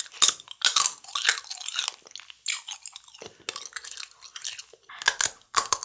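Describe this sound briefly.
Close-miked biting and chewing of frozen Nik-L-Nip wax candy sticks: repeated sharp crunches as the frozen wax tubes are bitten, with chewing between the bites.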